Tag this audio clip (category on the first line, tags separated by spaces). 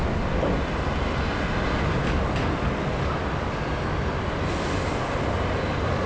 Soundscapes > Urban
city urban